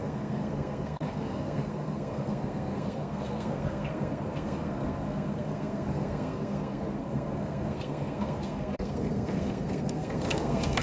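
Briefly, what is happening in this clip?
Strong storm wind gusting against the microphone as a steady low rumble.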